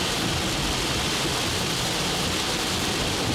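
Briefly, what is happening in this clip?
Heavy rain falling on a vehicle, a steady loud hiss.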